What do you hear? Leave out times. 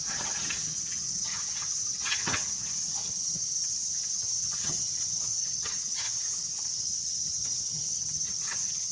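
Steady high-pitched drone of insects, with scattered knocks, rustles and footsteps on gravel as camping gear bags are handled and packed.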